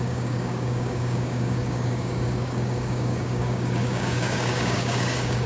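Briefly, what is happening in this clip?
Handheld fiber laser welder in remote cleaning mode firing at a steel plate.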